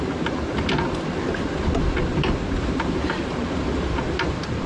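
Steel wrench working an engine mounting bolt, giving short, sharp metallic clicks spaced irregularly about once or twice a second.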